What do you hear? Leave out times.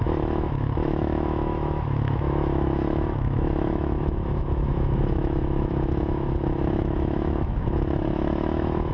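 Yamaha WR450F supermoto's single-cylinder four-stroke engine under way.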